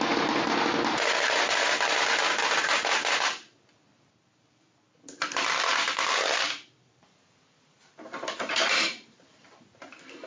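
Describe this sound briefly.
Balls rolling and rattling down a wavy wooden track and clacking onto a heap of glass marbles in a plastic toy dump truck's bed. This comes in several separate runs, with sharp clicks and short pauses between them.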